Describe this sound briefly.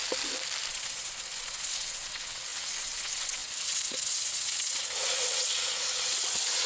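A knife cutting hedgehog mushrooms on a wooden board, with sharp clicks of the blade against the board over faint sizzling.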